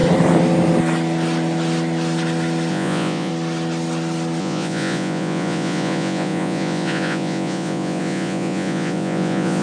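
An engine running steadily at a constant speed, a hum that holds one pitch throughout, with a faint hiss over it.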